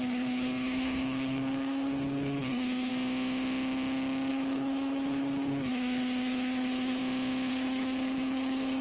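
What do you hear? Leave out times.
Honda engine of a Ligier race car under full throttle, its note climbing steadily and dropping briefly at each upshift.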